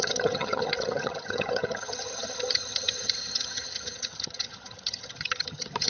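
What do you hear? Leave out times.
Scuba diver breathing through a regulator underwater.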